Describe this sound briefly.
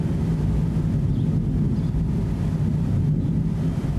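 Continuous rolling thunder from a supercell thunderstorm: a loud, steady low rumble without a break.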